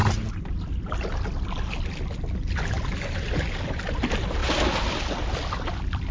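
Steady low rumble of a boat with water splashing, the splashing rising about halfway through and strongest near the end as a hooked fish thrashes at the surface beside the hull.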